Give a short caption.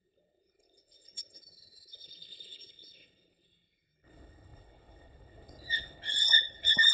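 Animal calls.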